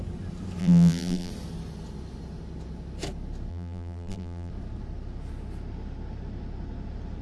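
A vehicle's engine running steadily at low road speed, heard from inside. About a second in, an oncoming motorcycle passes close by with a brief, loud rush of engine noise. A single sharp click comes a little later.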